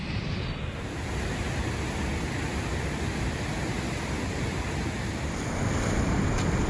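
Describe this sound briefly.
Whitewater and a waterfall rushing, picked up by action-camera microphones with wind buffeting them.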